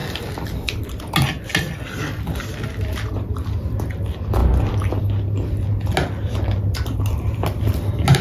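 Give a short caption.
People chewing and biting mouthfuls of crunchy spicy chatpate close to the microphone, with scattered sharp clicks and crunches over a low steady hum.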